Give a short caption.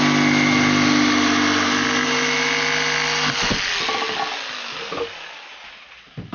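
A few knocks of handling.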